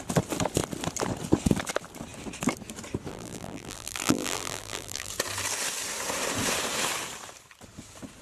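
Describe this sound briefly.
Dry leaves crunching and dry, stony soil being dug and scraped by hand with a digging tool.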